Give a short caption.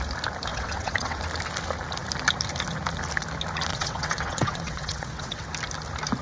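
Battered pieces deep-frying in a pot of hot oil: a steady crackling sizzle full of tiny pops.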